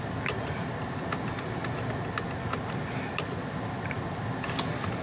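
Light clicks from the steering-wheel multifunction buttons of a VW Golf GTI being pressed to step through instrument-cluster menus. The clicks are irregularly spaced and the loudest come about half a second and three and a half seconds in, over a faint steady low hum.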